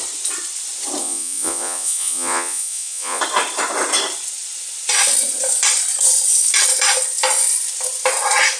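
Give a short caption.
A few light clicks and knocks of a utensil.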